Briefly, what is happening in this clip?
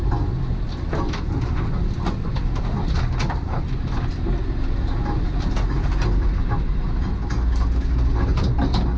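Land Rover Defender engine running with a steady low drone at crawling speed on a rough track, heard from inside the cab, with frequent knocks and rattles from the vehicle and branches brushing against it.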